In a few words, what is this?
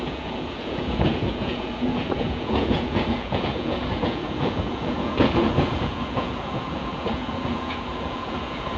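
diesel train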